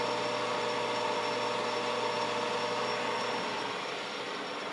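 Metal lathe running with its chuck spinning during a light finishing cut of a couple of thousandths on a turned shoulder. It makes a steady machine whine with a low hum that drops away about three and a half seconds in.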